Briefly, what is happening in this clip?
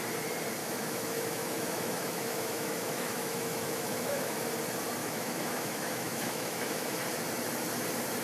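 Pade CNC machining center cutting wooden chair components.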